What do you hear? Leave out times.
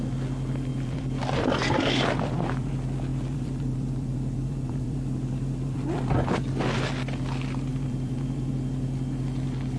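Steady low hum inside a parked, idling police patrol car, with a few short crackles and a sharp click along the way.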